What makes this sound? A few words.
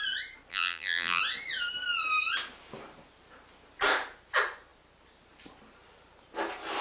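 dog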